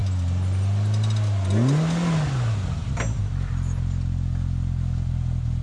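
Off-road vehicle engine working on a rough trail: small throttle blips, then a brief rev that rises and falls about one and a half seconds in, and a single sharp clack about a second later. After that the engine runs on steadily.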